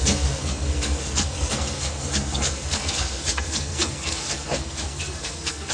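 Narrow-gauge steam locomotive moving off light engine, with a quick, uneven run of sharp exhaust chuffs and hissing steam over a low rumble, slowly fading as it draws away.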